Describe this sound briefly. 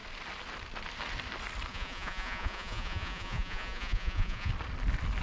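Mountain bike tyres crunching and rolling over a sandy dirt trail.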